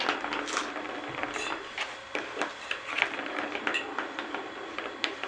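A cat batting a plastic ball around the channel of a plastic track toy: irregular clicks, taps and rattles of ball and paws on hard plastic.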